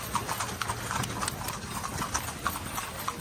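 Horse's hooves clip-clopping as it pulls a carriage, about three hoof strikes a second.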